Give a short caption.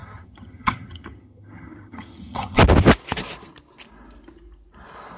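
Handling noise from a wooden toy engine held close to the microphone: a few sharp clicks and knocks.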